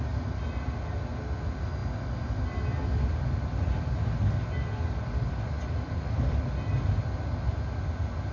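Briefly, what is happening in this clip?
Cabin noise of a Mercedes-Benz Citaro C2 G articulated city bus under way: a steady low rumble of engine, drivetrain and tyres on the road, with no distinct events.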